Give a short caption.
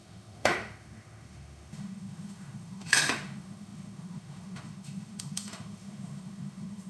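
Sharp metallic clanks from an aluminium cooking pot and its lid, two loud ones early on and a few light clicks, over a low steady hum.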